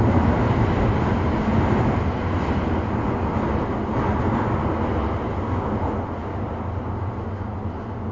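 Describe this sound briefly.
Toei 5500 series train heard from inside the car as it pulls away.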